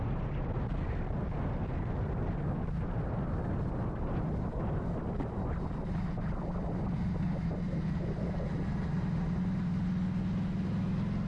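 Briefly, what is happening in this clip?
Keeway Buccaneer 250i v2 motorcycle engine running under way, with wind noise on the microphone.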